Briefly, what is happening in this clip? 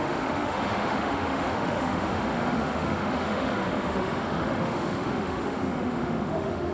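DUEWAG U2 Stadtbahn train pulling out of an underground station hall, its motor whine rising as it gathers speed and fading.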